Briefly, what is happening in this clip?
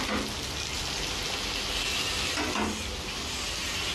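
Steady hiss of heavy rain falling on wet pavement.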